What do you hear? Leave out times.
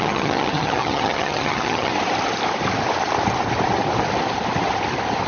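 Fast-flowing river water rushing through a concrete tidal sluice gate.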